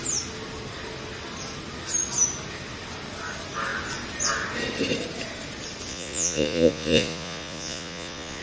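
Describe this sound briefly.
Birds calling outdoors.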